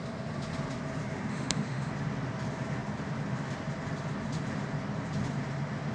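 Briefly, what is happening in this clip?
Steady low rumbling hum with a faint even tone over it, broken by a few sharp clicks.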